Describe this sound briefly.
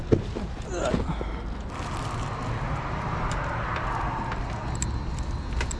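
Footsteps and handling knocks outside.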